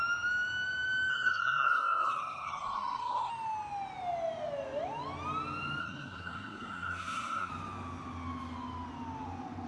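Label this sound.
fire engine siren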